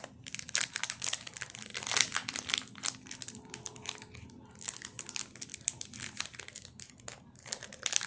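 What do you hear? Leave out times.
Foil wrapper of a Pokémon trading card booster pack crinkling and crackling in quick, irregular runs as it is worked open by hand.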